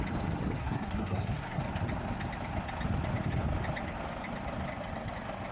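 Crawler bulldozer's diesel engine running steadily under load as its blade pushes a heap of earth.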